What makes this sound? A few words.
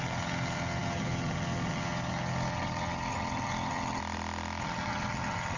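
model diesel engine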